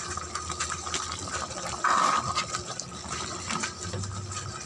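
A metal spoon stirring wet chicken pieces and curry powder in a metal pot: squelching, liquid sloshing with small scrapes and clicks against the pot, and a brief louder noise about two seconds in.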